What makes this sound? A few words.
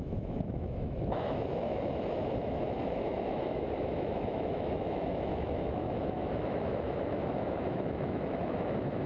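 wind noise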